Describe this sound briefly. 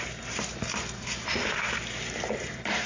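Fork stirring and mashing a thick tuna salad in a plastic mixing bowl: irregular clicks and scrapes of the fork against the bowl.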